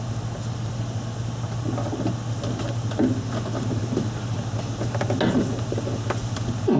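Hands fitting a rubber fuel pump gasket around the fuel tank opening: a few short knocks and rustles of parts being handled, the loudest knock near the end, over a steady low hum.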